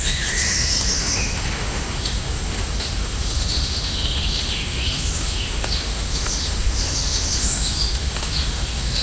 Beselich, Niedertiefenbach - Sunday morning village ambience
sunday morning village ambience, it has rained
(Sony PCM D50, DPA4060)
Beselich, Germany, 13 July 2014